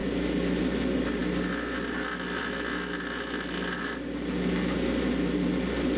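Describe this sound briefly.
Bench grinder with an induction motor running steadily.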